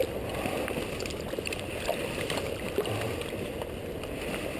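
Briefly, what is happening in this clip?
River water lapping and gurgling close to the microphone.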